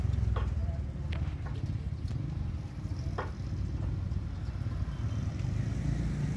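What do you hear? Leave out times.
Steady low rumble of motor traffic, most likely motorcycles, running on the street.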